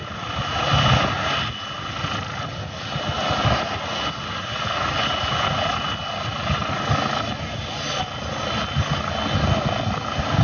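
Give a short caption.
Turbine helicopter running at close range with its main rotor turning.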